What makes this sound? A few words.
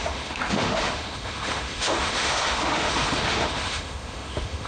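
water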